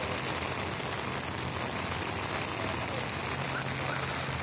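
Heavy rain pouring down in a dense, steady hiss, with a low engine hum beneath it.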